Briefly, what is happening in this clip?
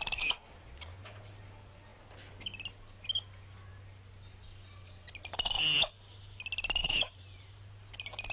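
Spider monkeys calling.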